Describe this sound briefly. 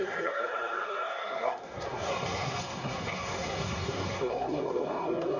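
Coaster commuter train sounding its multi-note horn for a grade crossing in long and short blasts: two long, one short.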